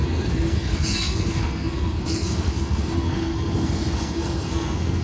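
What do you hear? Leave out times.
Freight cars of a CSX freight train rolling past close by, steel wheels rumbling steadily on the rails.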